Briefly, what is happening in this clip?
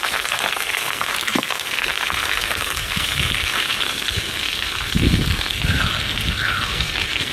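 Curry leaves frying in deep hot oil in a large iron kadai: a dense, steady crackling sizzle.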